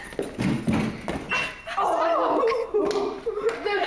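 A few dull thuds in a large hard-walled hallway, then a loud, drawn-out wavering voice from about halfway through.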